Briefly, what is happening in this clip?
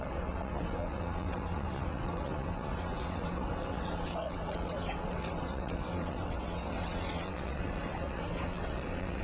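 A steady, loud rumbling noise with muffled, indistinct voices in it.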